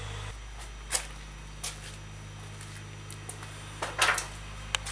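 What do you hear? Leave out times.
A steady low hum with scattered short clicks and knocks.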